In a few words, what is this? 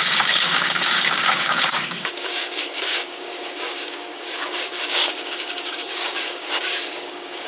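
draining fluid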